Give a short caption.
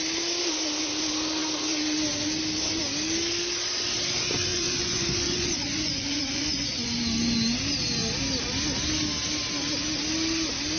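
Electric angle grinder running with an abrasive attachment against the metal trolley, scouring off rust and muck: a steady motor whine that sags in pitch several times, over a constant high scraping hiss.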